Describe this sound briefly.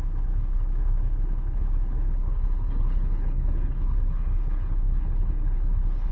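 Volvo B7TL double-decker bus's diesel engine heard from the driver's cab, idling with a deep steady rumble.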